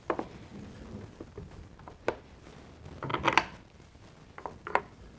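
Scattered small metal clicks and clinks of screws and a screwdriver being handled while the top handle is fitted onto a Skil miter saw, with a cluster of clinks and a short high metallic ring about three seconds in.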